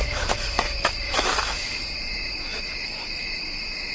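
Crickets chirring steadily in a night forest ambience. A few faint clicks and a brief rustle come in the first two seconds.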